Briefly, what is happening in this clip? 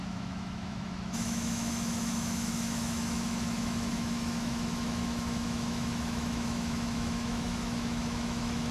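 Large engine of harvest machinery running steadily at a constant speed.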